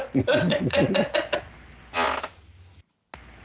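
A person laughing in a quick run of short chuckles for about two seconds, followed by one breathy exhale.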